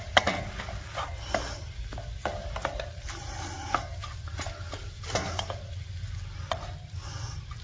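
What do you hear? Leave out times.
A nylon spatula scraping and stirring scrambled eggs and sausage in a stainless steel pan, with irregular scrapes and clicks over a soft frying sizzle. A low steady rumble runs underneath.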